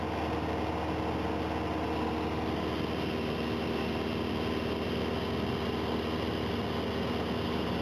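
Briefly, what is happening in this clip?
Cessna 172SP's four-cylinder Lycoming engine and propeller running steadily in flight, heard from inside the cabin as an even drone with a low hum under it.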